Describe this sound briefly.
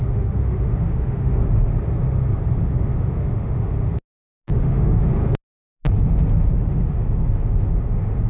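Steady road and engine noise inside a moving car's cabin on an expressway.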